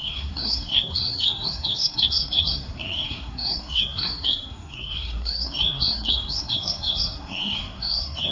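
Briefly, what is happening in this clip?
White-rumped shama singing.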